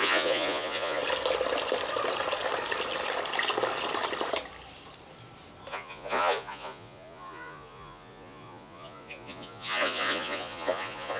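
Water poured from a metal pot into a glass aquarium tank, splashing onto the rocks and gravel: two steady pours of about four seconds each, with a few short splashes and knocks between them as the pot is refilled.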